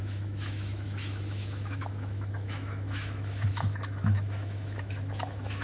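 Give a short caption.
Baby macaque sucking milk from a bottle.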